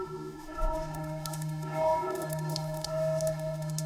Platz vor Palazzo Salis
Palazzo Salis, Tirano, Italien, Platzgeräusche davor